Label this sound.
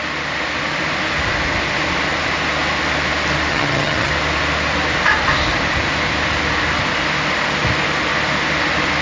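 ventilation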